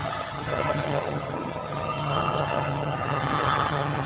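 Felt chalkboard duster rubbing across a blackboard, over a steady background rumble.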